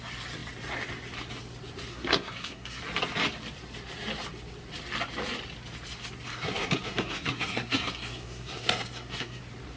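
Thin plastic disposable gloves crinkling and rustling as they are pulled onto the hands, in irregular bursts of crackle. A steady low hum runs underneath.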